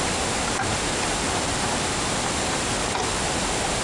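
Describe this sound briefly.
Steady background hiss with a few short, sharp clicks.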